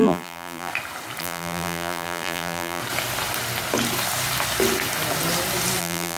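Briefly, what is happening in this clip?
Boiled, drained elephant yam cubes deep-frying in hot oil in a kadai: a steady sizzle with a few faint crackles and clicks. They are being fried only lightly, not to the crisp, fully roasted stage.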